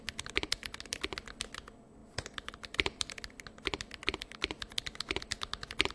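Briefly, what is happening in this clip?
Fast, continuous typing on a gasket-mounted Ikki68 Aurora mechanical keyboard with stock Boba U4T tactile switches and PBT keycaps. The keystrokes come in a dense, steady stream with only a couple of short pauses.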